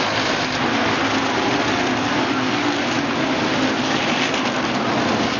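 Hobby stock race cars' engines running at racing speed around an oval track, a loud, steady drone.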